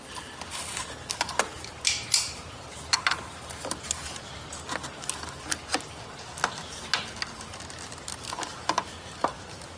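Scattered light clicks and taps of hands and a tool working the spin-on oil filter on top of the engine as it is twisted and cracked loose.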